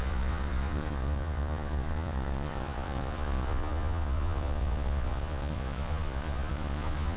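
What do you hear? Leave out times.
Scania S770 truck's V8 engine running steadily as the truck backs up.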